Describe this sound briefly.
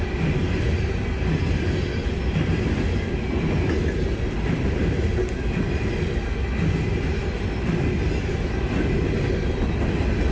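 Freight train of coal hopper cars rolling past at steady speed: a continuous, unbroken rumble of steel wheels on rail, with clicking as the wheels cross rail joints.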